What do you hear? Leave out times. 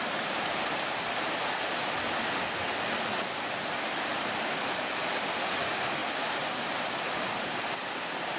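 Fast water rushing and churning down a concrete-lined irrigation canal.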